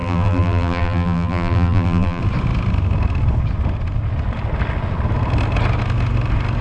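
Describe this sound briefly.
Steady low wind rumble on the microphone of a vehicle moving along a road, over a faint, even whine from the vehicle.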